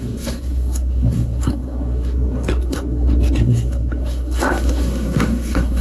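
Pages of an old hardbound book being turned by hand: soft paper rustles and light taps over a steady low hum, with one sharp knock a little over five seconds in.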